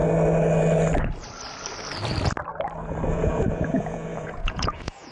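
Sea-Doo underwater scooter's electric motor and propeller whining steadily through the water, cutting out about a second in. After that comes bubbling, sloshing water with scattered clicks, and the motor tone returns more faintly for a moment in the middle.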